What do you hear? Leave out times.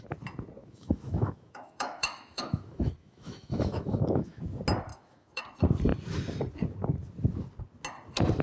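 Morse taper No. 5 reamer turned by hand with a wrench, giving short scraping cuts and metallic clinks as the wrench is shifted between strokes. The reamer is cutting evenly all the way around the bore.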